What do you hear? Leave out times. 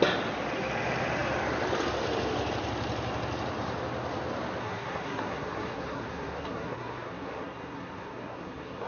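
Outdoor street background at a road race.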